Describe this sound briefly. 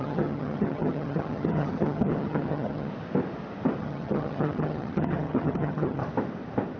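Distant fireworks display: a steady run of shell bursts, many bangs in quick succession over a continuous low rumble of echoing booms.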